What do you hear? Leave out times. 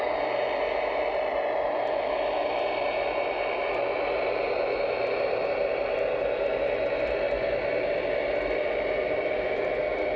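Lionel O-gauge Union Pacific Veranda turbine model train rolling past on its track.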